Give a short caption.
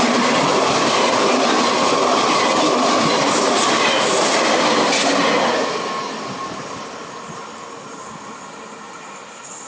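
SNCF TGV high-speed train running past along the platform.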